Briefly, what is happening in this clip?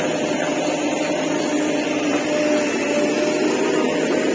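JCB 3DX backhoe loader's diesel engine running steadily under load while its hydraulics work the digging arm.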